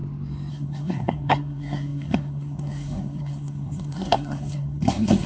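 Light clicks and taps of a foam cannon's plastic bottle being handled, with a short flurry of clicks and rustles near the end, over a steady low hum.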